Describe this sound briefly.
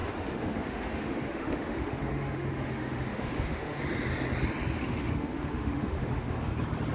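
Steady wind buffeting the microphone, with the rush of surf breaking on the beach underneath.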